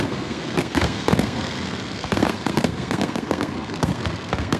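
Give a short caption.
Aerial fireworks display.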